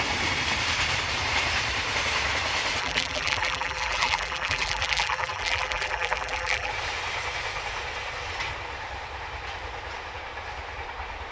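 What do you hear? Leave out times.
Freight train hauled by an EH500 electric locomotive, with its container flat wagons passing at speed, wheels clattering over the rail joints.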